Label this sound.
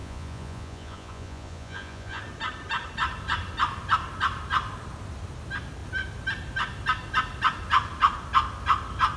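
box call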